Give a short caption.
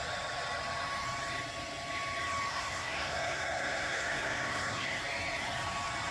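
Handheld hair dryer running steadily as it blows wet acrylic paint outward across a canvas, with a faint whine that comes and goes.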